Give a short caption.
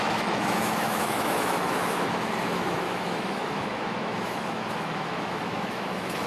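Ventilation fan blowing.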